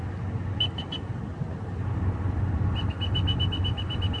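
Short, high whistle pips at one steady pitch, calling a puppy: three quick pips about a second in, then a fast run of about a dozen, some eight a second, over a steady low rumble.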